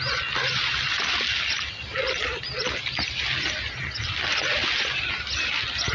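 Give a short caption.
Outdoor field ambience.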